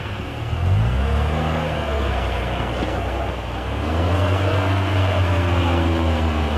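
Off-road 4x4's engine revving under load: it climbs in pitch about half a second in, eases off, then revs up again about three and a half seconds in and holds high.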